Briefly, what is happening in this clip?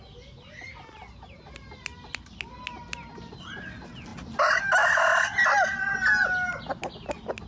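Roosters crowing.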